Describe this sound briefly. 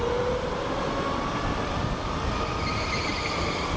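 Onboard sound of an electric go-kart racing: the motor's whine rises and falls in pitch with speed over a steady rumble of tyres and wind.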